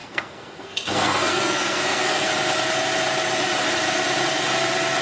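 A few light clicks, then about a second in an electric food processor starts and runs steadily at constant speed, chopping a thick mince of chicken, bread and spices.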